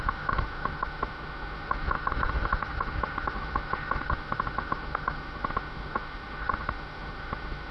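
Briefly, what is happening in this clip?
Bicycle rolling along a paved path.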